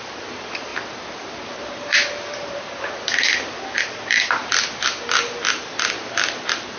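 Spinning fishing reel's mechanism clicking as it is worked by hand: a few light clicks, one sharp click, then a run of about a dozen sharp clicks at roughly three a second.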